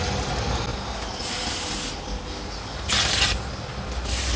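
Water poured from a tipped bowl into a pot of curry, running in a thin trickling stream that comes in a few short spells.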